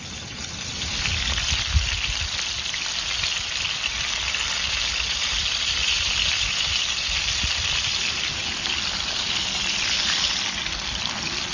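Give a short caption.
Liver slices and cherry tomatoes frying in oil in a frying pan.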